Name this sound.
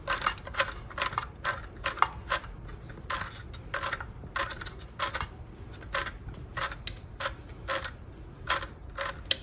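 brake cable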